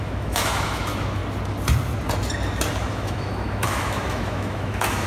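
Badminton rally: rackets striking a shuttlecock, with four sharp hits about a second to a second and a half apart. The second hit comes with a low thud. A steady low hum runs underneath.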